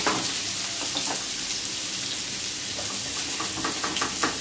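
Sliced onion and dried red chillies frying in hot oil in a pan: a steady sizzle with scattered crackles and pops.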